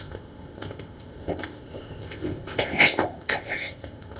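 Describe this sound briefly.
Close-up eating sounds: metal cutlery clinking and scraping against a glass plate, with chewing in between.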